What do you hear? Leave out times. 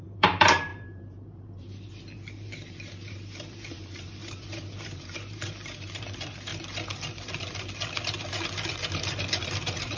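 Wire balloon whisk beating eggs and sugar in a glass bowl: rapid clicking and scraping of the wires against the glass, broken by a few short pauses.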